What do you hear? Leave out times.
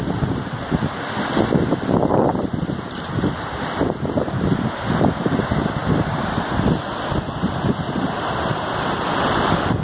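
Wind buffeting the microphone in uneven gusts, over ocean surf washing against a rocky shore.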